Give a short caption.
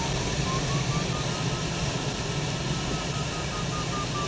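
Steady rush of air around the Duo Discus glider's cockpit canopy.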